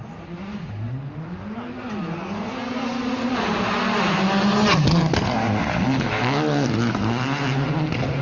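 Rally car approaching at speed and passing close by, its engine pitch climbing and dropping repeatedly through gear changes, loudest about halfway through. A couple of sharp cracks sound around the loudest point.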